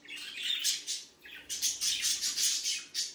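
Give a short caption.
A flock of budgerigars chattering.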